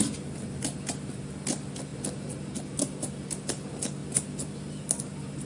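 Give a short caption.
Small kitchen knife shaving the skin off an eggplant's green stem and calyx.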